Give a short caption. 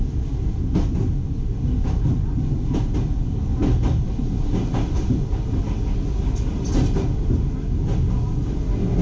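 Iga Railway electric train running along the track: a steady low rumble with irregular clacks of the wheels over rail joints and a faint steady hum.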